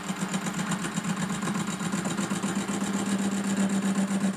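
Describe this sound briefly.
Small lathe running at about 400 RPM while its tool takes a slow facing cut across a 3.5-inch home-cast aluminium block, cut dry without lubricant.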